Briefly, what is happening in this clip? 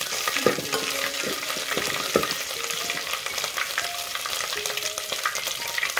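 Chopped onion sizzling in hot oil in an aluminium pot, stirred and scraped with a metal spatula.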